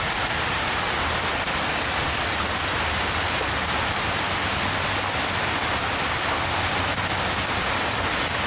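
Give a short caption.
Gentle, light rain falling steadily: an even hiss with faint, tiny ticks of individual drops.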